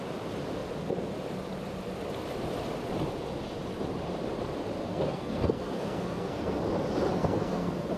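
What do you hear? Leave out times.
Surf and wind noise on the microphone.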